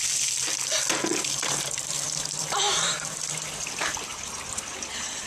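A bucket of ice water gushing down over a person and splashing onto the ground, loudest at the start and dying away to a trickle and drips. A short voice-like cry comes about two and a half seconds in.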